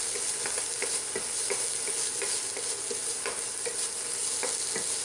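Diced poblano pepper and onion sizzling in a nonstick pan, with a wooden spatula scraping and tapping against the pan in frequent short clicks as it stirs them.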